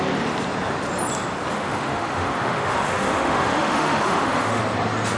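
City street traffic noise: a steady hiss of passing vehicles with a low engine hum beneath, swelling about halfway through as a vehicle goes by.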